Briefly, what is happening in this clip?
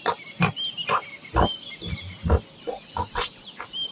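Giraffe vocalisations.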